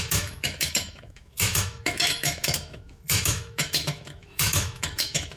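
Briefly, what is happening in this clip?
Click-type torque wrench set to 76 ft-lb on wheel lug nuts.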